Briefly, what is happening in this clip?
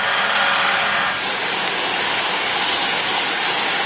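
A John Deere X9 1100 combine harvester runs steadily under load while threshing wheat, a loud rushing machine noise.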